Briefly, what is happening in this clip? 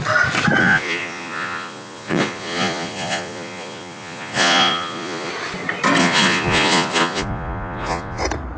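Metal cooking gear clanking and clinking: a few sharp ringing strikes.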